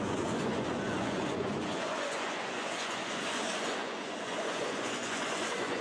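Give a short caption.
Double-stack container train's well cars rolling past close by: a loud, steady rumble and clatter of steel wheels on the rails.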